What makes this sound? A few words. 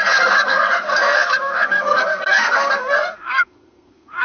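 swan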